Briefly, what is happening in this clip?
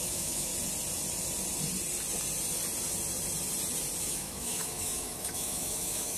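A 4000 W industrial wet vacuum cleaner running flat out with a loud, steady hissing rush, its hose sucking up dirty water.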